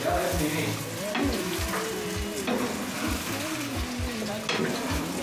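Omelette mixture sizzling in a frying pan while a spoon stirs it. The spoon knocks sharply against the pan several times, loudest about four seconds in.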